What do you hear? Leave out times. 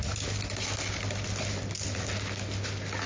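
Plastic shrink-wrap being torn and crinkled off a cardboard box by hand, in irregular rips and crackles.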